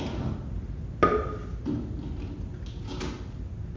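A light knock with a brief ring about a second in, then a few faint ticks, as a wooden mallet and a chisel are handled between strikes.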